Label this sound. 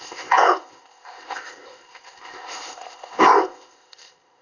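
dog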